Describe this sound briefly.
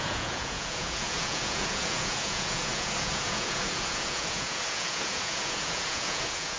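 Tall waterfall falling onto rocks and pool at close range: a loud, steady rush of water and spray.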